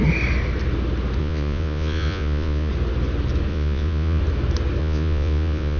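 A steady low rumble with no clear pattern, with a few faint clicks and rustles from handling a small plastic servo and its wires, one near the start and one about two seconds in.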